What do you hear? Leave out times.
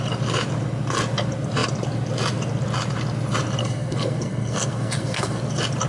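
Close-up chewing of a chicken salad with crunchy lettuce and raw vegetables.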